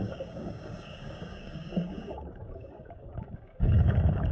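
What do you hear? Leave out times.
Scuba diver breathing through a regulator underwater: hissing inhalations alternating with the low rumble of exhaled bubbles, in slow repeated breaths.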